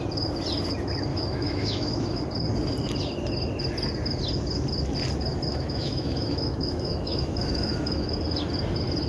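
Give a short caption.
Steady high insect trill, a cricket-like rapid pulsing that never stops, with several short falling bird chirps and a few soft low coos over a low rumble.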